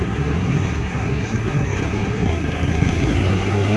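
Vehicle engine and road noise heard from inside the cab while driving, a steady low hum that grows a little stronger about two and a half seconds in.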